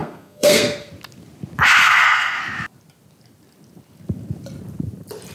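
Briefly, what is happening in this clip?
Champagne cork popping out of the bottle with one sharp pop.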